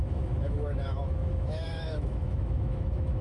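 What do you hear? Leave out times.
Semi truck cab at highway speed: a steady low engine and road rumble, with a steady tone running under it. A man's voice talks over it at intervals.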